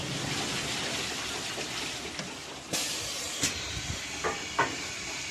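Water jets spraying inside a four-head 5-gallon barrel rinsing machine, a steady hiss. A machine hum cuts off right at the start, and several sharp clicks come from about two and a half to four and a half seconds in.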